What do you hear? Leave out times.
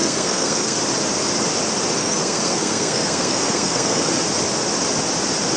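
Shallow mountain stream rushing over and around granite boulders: a steady, loud rush of water that does not let up.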